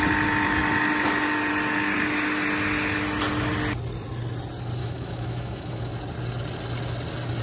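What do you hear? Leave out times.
Refrigerant recovery machine running, a steady hum with several held tones.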